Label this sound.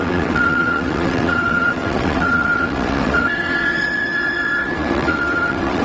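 warning beeper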